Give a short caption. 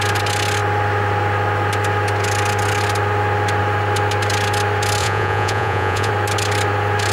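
Engine of a Blériot XI-type early monoplane running steadily on the ground at low power, with irregular sharp crackles over it.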